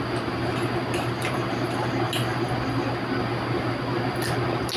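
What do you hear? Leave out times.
Metal fork clicking and scraping against a plate of noodles: a handful of sharp clinks.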